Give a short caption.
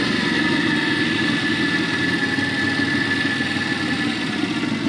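Quad bike (ATV) engines running over rough ground at changing throttle, their pitch rising and falling as they accelerate and ease off.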